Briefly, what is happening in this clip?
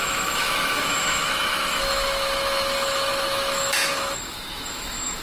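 Lely Astronaut milking robot's arm running its rotating teat brushes to clean a cow's teats before milking.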